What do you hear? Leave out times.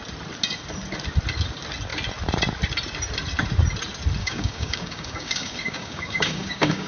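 A team of two horses walking while pulling a steel log-loader trailer.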